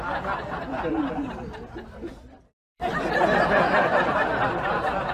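A man laughing hard, as an added laugh track: the laughter fades out about halfway, breaks off to silence for a moment, then starts over again.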